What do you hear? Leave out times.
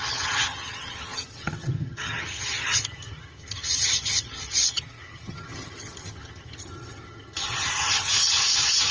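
Airbrush spraying paint in about five short bursts of hissing air, broken by pauses, with a few light knocks in between.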